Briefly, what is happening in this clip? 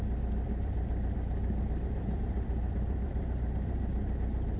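Single-engine light aircraft's piston engine idling steadily, heard inside the cockpit.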